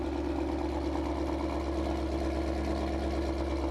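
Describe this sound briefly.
Whipple-supercharged 2016 Ford Mustang GT's 5.0 L V8 running steadily at idle, freshly started after a no-start caused by an intermittent fuel pump.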